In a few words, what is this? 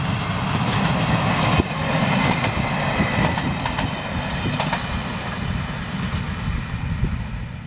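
diesel train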